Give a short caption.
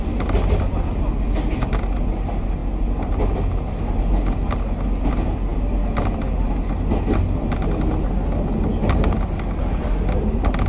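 Cabin noise of a KiHa 47 diesel railcar under way: a steady low rumble from the running gear and engine, with frequent small clicks and creaks from the carriage.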